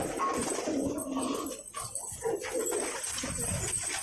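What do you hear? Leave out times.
A loft full of domestic fighter pigeons cooing together in a continuous low murmur.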